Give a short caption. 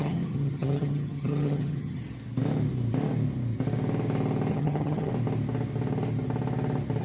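Bored-up Yamaha Jupiter four-stroke engine, about 120 cc with a racing camshaft, running on its first start after the cam was fitted, loud and steady with the throttle blipped.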